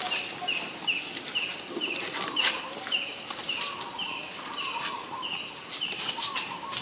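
A bird calling, a short, high, falling chirp repeated evenly about twice a second, with a few lower clucking calls among them. The sound cuts out briefly near the end.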